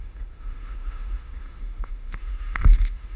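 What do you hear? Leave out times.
Skis scraping and hissing over snow in uneven surges as the skier turns down the slope, with wind rumbling on the body-worn camera's microphone and a few sharp knocks.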